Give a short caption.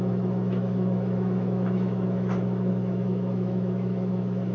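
Stick welding a bolt onto another bolt.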